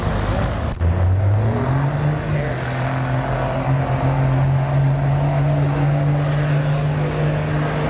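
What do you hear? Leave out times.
Diesel pickup truck engine held at high revs under load while pulling the sled.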